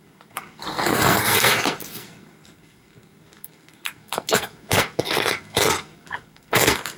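Scissors cutting open a cardboard box: a long scraping rasp about half a second in, then a run of short, sharp snips and scrapes.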